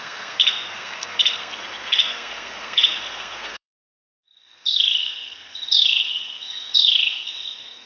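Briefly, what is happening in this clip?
Songbird calls in two runs.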